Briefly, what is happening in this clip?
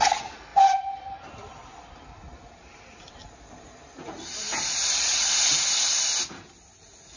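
Great Western saddle tank steam locomotive No. 813 starting away.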